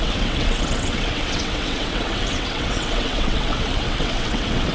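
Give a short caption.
Steady rushing of running water, like a forest stream, with a few faint crackles from a wood campfire.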